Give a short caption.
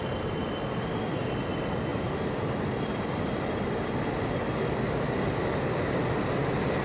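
E5 series Shinkansen pulling away from the platform and gathering speed: a steady rush of running noise from the passing cars.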